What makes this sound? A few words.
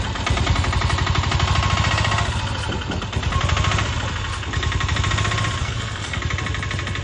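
truck engine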